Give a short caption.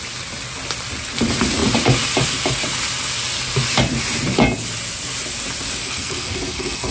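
Ground pork sizzling in a hot wok, with a metal ladle repeatedly scraping and clinking against the wok as the meat is stirred and broken up.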